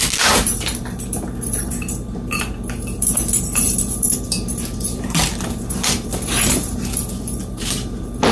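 Shrink wrap and sublimation transfer paper being peeled off a freshly baked stainless steel tumbler-style bowl, crinkling and rustling in scattered bursts. There is a louder crackle about half a second in and another near the end.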